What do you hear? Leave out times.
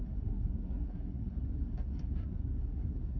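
Steady low hum of an idling vehicle engine, with a few single sharp metallic clicks as a wrench works a fitting on the truck's air lines.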